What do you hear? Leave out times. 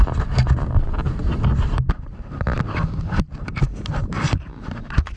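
Wind buffeting an action camera's microphone in gusts, mixed with scraping and knocking as the camera on its selfie stick is handled and swung about.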